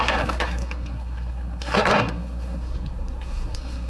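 Plastic Nerf blasters rattling and knocking as they are pulled out of a microwave oven and handled. There are bursts of this near the start and about two seconds in, over a steady low hum.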